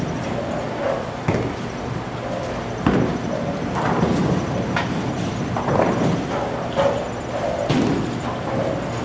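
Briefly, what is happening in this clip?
Bowling alley ambience: a steady rumble of balls rolling on the lanes and through the ball returns, with pins crashing several times along the lanes.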